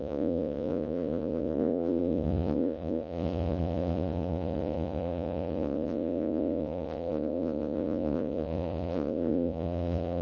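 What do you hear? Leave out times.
Beta 300 RR two-stroke dirt bike engine running under load, its pitch rising and falling repeatedly as the throttle is worked along the trail, with scattered clattering knocks.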